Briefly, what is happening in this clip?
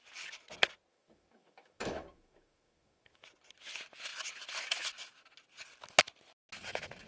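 Rustling, scraping and knocking of handling noise as someone moves through cluttered storage with a handheld camera, in irregular bursts, with two sharp clicks and a dull thump.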